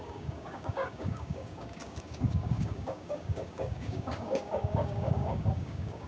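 Chickens clucking quietly in short, low calls while feeding, with a run of clucks close together near the end.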